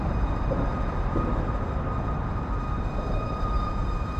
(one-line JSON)
{"title": "New York Manhattan Bridge", "date": "2008-03-31 16:54:00", "description": "Metro sound under the Manhattan bridge in NYC", "latitude": "40.70", "longitude": "-73.99", "altitude": "3", "timezone": "America/New_York"}